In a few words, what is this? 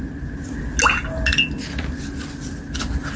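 paintbrush mug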